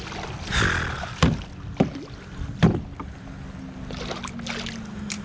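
A landing net splashing as it scoops a bass out of the water beside a kayak, then water pouring off the mesh as it is lifted. Three sharp knocks stand out as the net and the thrashing fish come up against the boat.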